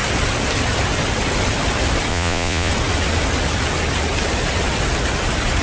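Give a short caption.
Heavy rain falling steadily in a dense hiss.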